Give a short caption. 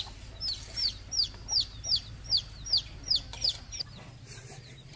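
Chickens.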